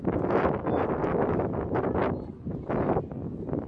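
Wind buffeting the camera's microphone in uneven gusts, a loud rumbling noise that swells and eases several times.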